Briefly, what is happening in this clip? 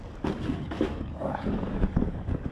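Rustling and irregular thumps as an insulated food-delivery backpack is handled and a paper takeaway bag is taken out of it.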